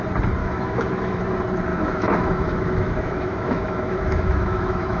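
Steady engine hum with a few light knocks.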